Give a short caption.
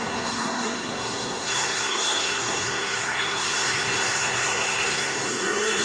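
Twin turbofan engines of a Learjet 45 business jet taxiing: a high turbine whine of steady tones over a rushing hiss.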